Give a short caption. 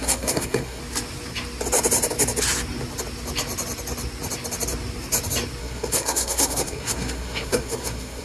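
Faber-Castell Pitt Graphite Matt HB pencil scratching faintly on gray sketchbook paper in short, repeated hatching strokes.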